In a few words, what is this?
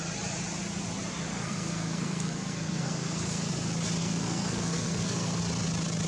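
vehicle engine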